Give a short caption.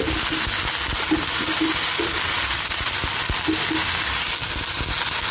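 Blanched spinach sizzling in hot oil in a wok with shallots, garlic and chili as it is stir-fried, a steady hiss.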